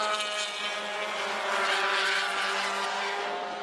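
Engines of several open-cockpit sports-prototype race cars running at high revs through a corner, a steady note of several overlapping tones.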